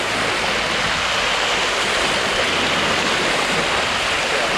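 Steady rushing of a small river's current.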